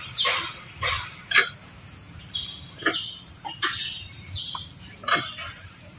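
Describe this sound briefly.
Steady high-pitched drone of insects in the forest undergrowth.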